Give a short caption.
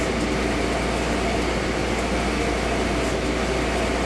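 Océ Colorado 1650 UVgel wide-format printer running while printing: a steady machine hum of fans and motors with a constant mid-pitched tone.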